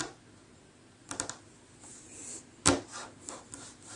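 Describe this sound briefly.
Long fingernails tapping on a wooden table top: quick light clicks in irregular flurries, with short pauses between them.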